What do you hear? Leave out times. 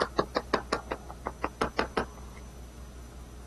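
Plastic capsaicin sauce bottle clicking and tapping as it is shaken out over a pan of spicy steamed seafood.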